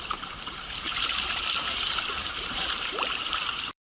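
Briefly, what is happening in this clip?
Sea kayak moving through choppy water: a steady splashing and trickling of water along the hull, full of small irregular crackling splashes.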